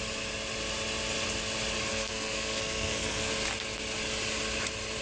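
A 12-volt automotive fan running steadily off solar panels, a constant whir with a steady hum, drawing air through a 4-inch PVC pipe. A few faint clicks sound over it.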